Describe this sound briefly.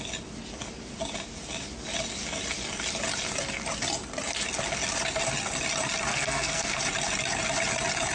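Wire balloon whisk beating egg yolks and sugar in a glass bowl.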